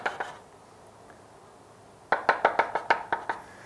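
Chalk tapping against a blackboard while dashed lines are drawn: a few quick taps at the start, then a run of about ten rapid taps from about two seconds in.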